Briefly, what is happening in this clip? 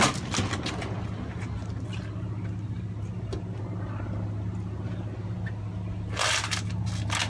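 Sharp cracks of a katana blade striking a plastic water bottle set on a wooden post.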